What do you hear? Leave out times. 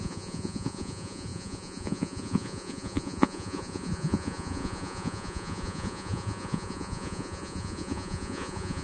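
Scissors cutting packing tape and a cardboard box being handled and opened: scattered clicks, snips and taps with some rustling and low bumps, over a steady high hiss.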